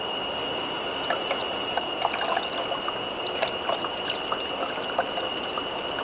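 Water poured from a plastic jug into a clear acrylic tank, trickling and splashing, with scattered small splashes. A steady high-pitched whine sits underneath.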